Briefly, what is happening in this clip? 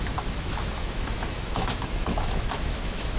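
Computer keyboard being typed on: irregular keystroke clicks in short runs.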